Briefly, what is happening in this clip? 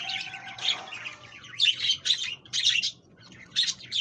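Indian ringneck parakeets calling in repeated bursts of shrill chatter and squawks, with quieter gaps between them.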